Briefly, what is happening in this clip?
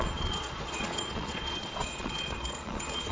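Specialized Kenevo SL electric mountain bike descending a dry, loose dirt singletrack: tyres rumbling over dirt and rocks, with irregular knocks and clatter from the bike over bumps. A faint steady high-pitched tone runs through it.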